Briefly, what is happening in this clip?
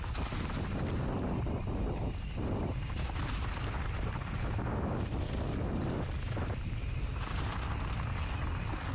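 Mountain bike riding down a dirt trail: wind buffeting the microphone and a constant low rumble, with scattered knocks and rattles from bumps in the trail.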